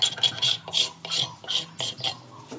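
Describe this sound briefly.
A screwdriver and a wooden-handled scraper picking and scraping dried surround and glue residue off the rim of a loudspeaker frame: a run of irregular scratchy strokes and small clicks.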